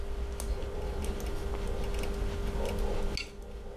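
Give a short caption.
Metal knitting needles clicking and scraping against each other as stitches are worked.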